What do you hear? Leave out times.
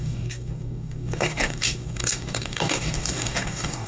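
Utility knife cutting through packing tape and cardboard on a small box, with tape tearing, crinkling and a run of sharp clicks and scrapes as the box is worked open.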